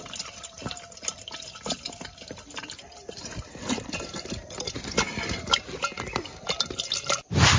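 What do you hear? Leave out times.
Small live fish flicking in a wet aluminium bowl: irregular light ticks and wet patter.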